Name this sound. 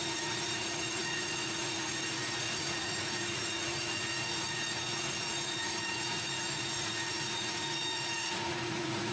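band sawmill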